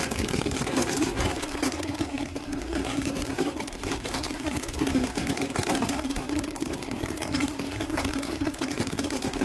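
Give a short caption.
A small motor vehicle rolling over a dirt and gravel road: a steady motor hum with rough tyre-on-gravel noise.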